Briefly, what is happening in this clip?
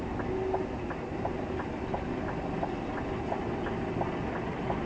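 HGV tractor unit's diesel engine running at low revs while the 44-ton truck reverses slowly.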